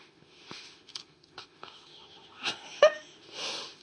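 A person's short voiced sound of distaste about three seconds in, followed by a breathy exhale, amid a few small clicks; a faint steady hum underneath.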